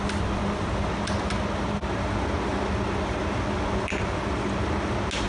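A few sharp clicks from hand tools being worked on the engine, the loudest near the end, over a steady low hum of shop noise.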